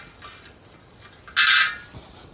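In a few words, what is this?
cooking pan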